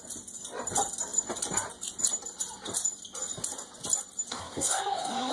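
An excited dog whining and giving short yelps, mixed with scattered short clicks and knocks, with a rising whine near the end.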